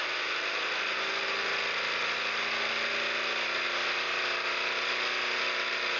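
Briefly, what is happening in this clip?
Visible V8 clear plastic model engine's rotating assembly spinning up to about 3,500 rpm during the run-in of a new crankshaft.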